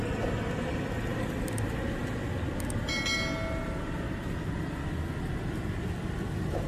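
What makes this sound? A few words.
airplane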